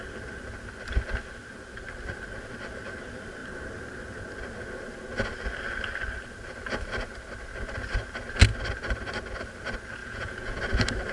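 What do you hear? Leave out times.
Mountain bike ridden over a dirt singletrack, heard from an action camera carried on the ride: a steady rumble and rattle from tyres and trail, under a steady high whine, broken by sharp knocks as the bike hits bumps.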